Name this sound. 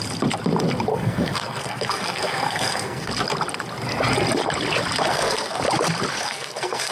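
fish splashing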